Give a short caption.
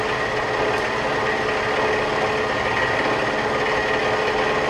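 Vertical milling machine running.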